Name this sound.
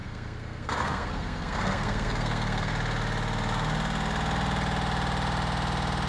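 pocket bike engine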